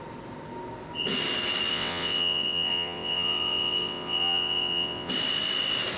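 Stopped R42 subway train at the platform: a high steady tone comes on about half a second in and runs on with short breaks. Two bursts of air hiss come with it, one about a second long and another near the end.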